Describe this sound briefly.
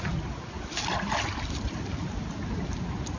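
Fast-flowing river running.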